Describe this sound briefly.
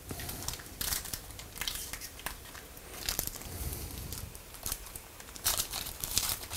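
Foil trading-card pack wrappers being torn open and crinkled by hand, faint.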